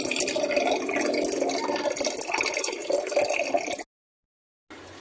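Tap water running in a thin stream into a basin of water holding broccoli florets being washed, splashing and trickling steadily. It stops abruptly about four seconds in, and a faint steady hum follows.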